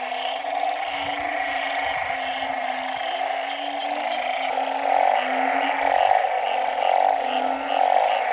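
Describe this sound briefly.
A chorus of frogs calling from a rain-filled puddle.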